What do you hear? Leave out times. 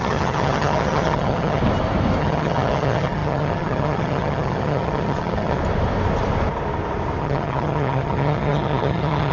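Heavy diesel truck engine running steadily with a low rumble. The sound shifts abruptly several times.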